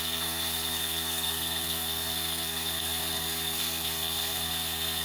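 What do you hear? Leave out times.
Small airbrush compressor running with a steady motor hum and a hiss of air as the airbrush sprays a fine jet.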